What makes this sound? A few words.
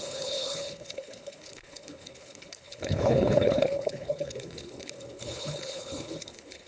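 scuba regulator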